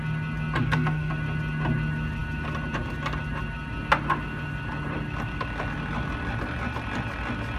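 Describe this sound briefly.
Cast-iron drill press table being swung around its steel column.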